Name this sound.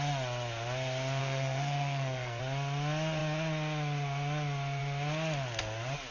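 chainsaw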